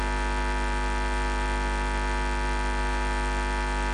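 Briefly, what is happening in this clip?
Steady electrical mains hum: a low drone with a stack of many even overtones that does not change.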